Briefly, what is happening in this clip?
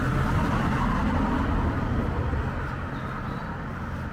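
A road vehicle passing close by on the street.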